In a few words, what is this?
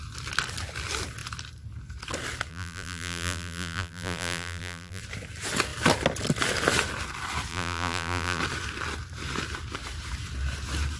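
pouch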